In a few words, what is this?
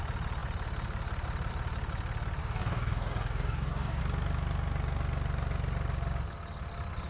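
tractor engine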